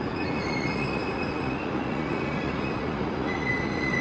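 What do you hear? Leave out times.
701-series electric train pulling slowly into the station.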